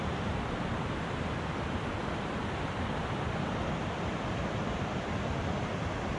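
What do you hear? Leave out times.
Fast-flowing mountain river rushing: an even, unbroken noise of water.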